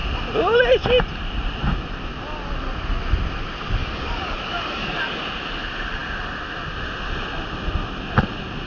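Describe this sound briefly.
Sea surf breaking and washing up the beach around the legs of people wading, with wind on the microphone.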